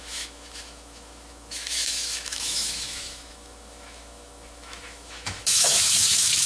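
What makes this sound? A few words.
water tap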